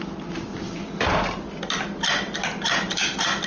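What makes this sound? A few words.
cookie press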